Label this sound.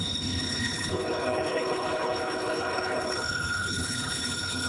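freight train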